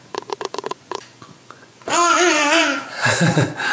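A toddler babbling in a warbling voice whose pitch wobbles up and down for under a second, about two seconds in, followed by a short burst of laughter. A quick run of short clicks comes in the first second.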